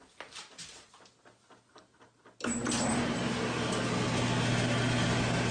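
An old Whirlpool electric clothes dryer starting up about two and a half seconds in, after a few faint clicks. The drum motor and blower then run steadily with a low hum and a rush of air. It is being run briefly with its failed thermal switch jumpered out, to test whether the heating coils still make heat.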